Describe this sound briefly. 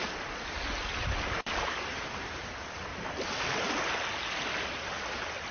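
Small waves breaking and washing up a sandy beach.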